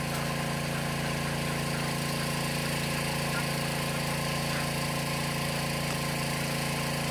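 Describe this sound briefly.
Small engine-driven water pump running steadily at a constant speed as it pumps water out of a pond.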